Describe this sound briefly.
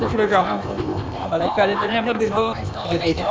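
Speech only: a man talking in conversation.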